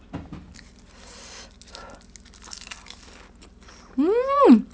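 Mouth-close chewing of a bite of spicy marinated raw blue crab wrapped in roasted seaweed, with faint crisp crunching and crinkling. Near the end comes a loud hummed "mmm" that rises and then falls in pitch.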